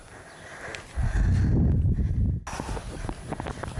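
A loud low rumble starting about a second in and lasting about a second and a half, followed by a run of light footsteps on concrete.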